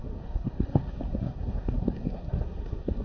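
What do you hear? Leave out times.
Molten lava bubbling thickly: a dense run of small, irregular pops over a steady low rumble.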